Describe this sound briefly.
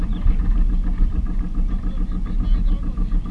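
A small motorsailer's inboard engine running steadily at idle, a low hum.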